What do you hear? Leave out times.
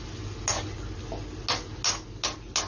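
Steel spoon stirring a watery curry of small fish and vegetables in a metal kadai, tapping and clinking against the pan in many short, irregular knocks over a steady low hum.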